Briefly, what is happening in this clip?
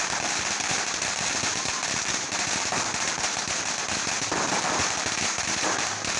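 A hanging string of firecrackers going off: a rapid, unbroken volley of sharp bangs.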